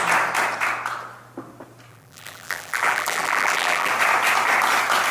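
A small gathering applauding, which dies away about a second in and starts up again about two and a half seconds in.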